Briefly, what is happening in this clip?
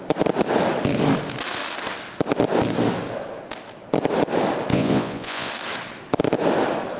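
Lesli 'Fallas With A Bite' compound firework cake (CAT F2, about 1.1 kg of powder) firing its shots.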